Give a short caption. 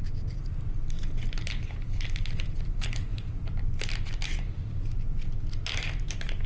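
Plastic and card packaging of a LiPo battery being torn open and crinkled by hand: irregular rustling and crackling with a few sharper ticks.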